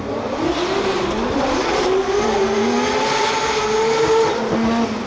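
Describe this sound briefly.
Drift cars' engines revving hard, their pitch sweeping up and down again and again as they slide, with tyres squealing.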